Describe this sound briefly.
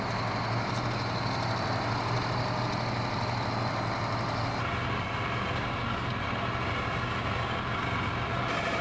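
KamAZ 5320 truck's V8 diesel engine running.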